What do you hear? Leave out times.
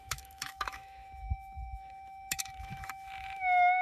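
Metal detector's steady threshold hum, one held mid-pitched tone.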